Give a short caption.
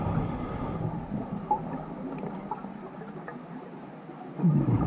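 Scuba diver breathing through a regulator, about five breaths.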